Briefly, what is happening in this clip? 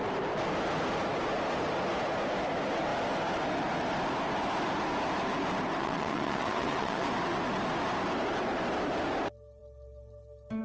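Bank of propane glass-forming burners, each rated 90 kW, running flat out.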